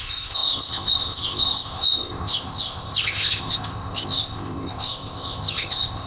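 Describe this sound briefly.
House sparrows chirping.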